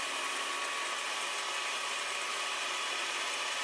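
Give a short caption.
Countertop blender grinding graham crackers into crumbs.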